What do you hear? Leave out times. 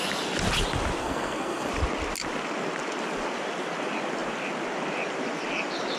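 Steady rush of a shallow river's flowing water.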